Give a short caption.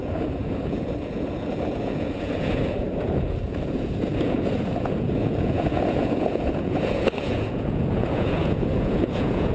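Wind rushing over an action camera's microphone and skis running on packed snow during a downhill run.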